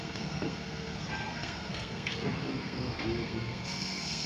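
Heavy diesel engine of the rough-terrain crane and its truck running steadily, with a few light metallic clicks.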